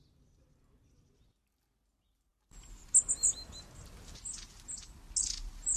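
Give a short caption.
Small songbirds chirping.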